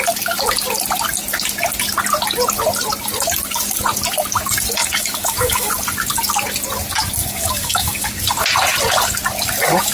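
Water dripping and splashing in small irregular drops, as a wet cast net is hauled out of the water, with a faint steady hum underneath.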